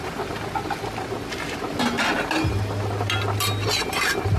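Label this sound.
ladle and pot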